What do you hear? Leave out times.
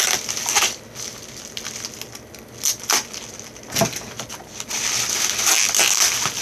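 Packaging crinkling and rustling in irregular bursts as a big bag of bottles is opened and rummaged through.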